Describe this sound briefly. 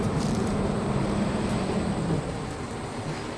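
Rollback tow truck running with a steady mechanical hum while the drag car is let down its tilted bed.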